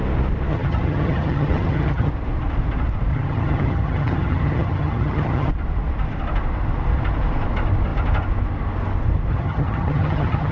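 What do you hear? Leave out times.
Triumph Herald 13/60's four-cylinder engine driving on the road, its note rising and falling with the revs, over heavy wind rumble on the microphone.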